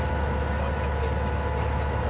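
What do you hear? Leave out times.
Cabin sound of a transit bus cruising at freeway speed: the steady drone of its Detroit Diesel Series 50 four-cylinder diesel engine and road noise, with a steady whine over it.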